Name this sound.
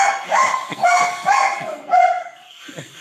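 dog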